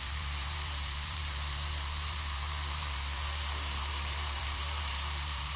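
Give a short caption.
A homemade cluster of three small brushed DC motors spinning a propeller shaft, whirring steadily at constant speed, with a low hum under the hiss of the motors and the propeller.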